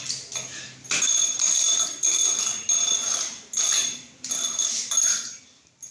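A hand rubbing over a stone grinding slab (shil) in a run of short scrubbing strokes, about two a second. The strokes are louder from about a second in and stop about five seconds in.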